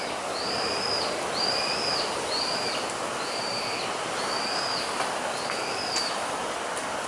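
A high, arching call, rising then falling, repeated about once a second, about seven times, from an animal that is not in view, over a faint outdoor background. A few light ticks come in the second half.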